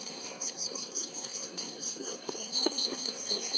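Lakeside ambience: a steady high insect drone with birds chirping in quick short notes throughout, and a couple of faint clicks about two and a half seconds in.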